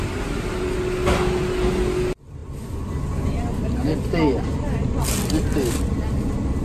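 Market indoor ambience: a steady low hum with a held tone, cut off suddenly about two seconds in, then a low background rumble with indistinct voices.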